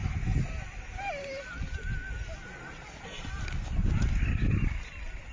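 A dog whining in high, wavering cries during the first half, with a louder low rumble of wind or handling noise on the microphone a little past the middle.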